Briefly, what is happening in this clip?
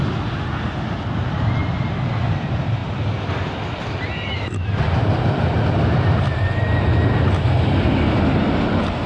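Amusement-park ride car running along its track: a steady loud rumble, with a few short high-pitched squeals over it.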